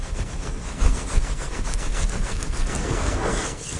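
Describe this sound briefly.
Hands massaging close to the microphone, rubbing and kneading over skin and fabric.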